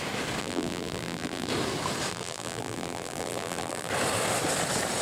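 Steady outdoor hiss, like wind across the microphone, with the upper hiss swelling a few times midway.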